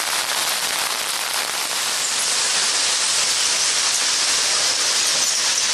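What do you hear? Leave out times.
Heavy monsoon rain pouring down onto rooftops and a flooded street: a loud, dense, steady hiss.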